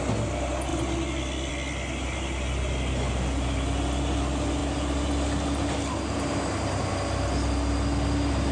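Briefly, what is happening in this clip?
Road traffic.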